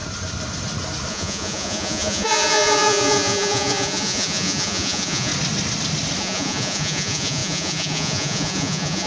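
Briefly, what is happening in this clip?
A diesel locomotive hauling a passenger train approaches, growing louder.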